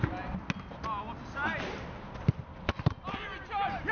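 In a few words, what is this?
football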